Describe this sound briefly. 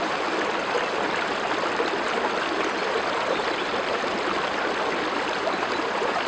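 River water flowing over a stony bed, a steady unbroken rush.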